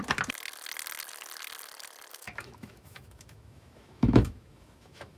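A quart can of latex paint being shaken by hand: paint sloshing inside the metal can with quick rattling knocks for about three seconds. A single low thump follows a little after the middle as the can is set down.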